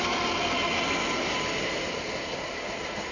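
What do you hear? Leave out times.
Diesel locomotives passing at close range.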